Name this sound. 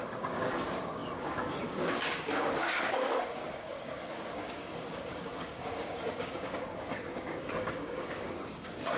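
skateboard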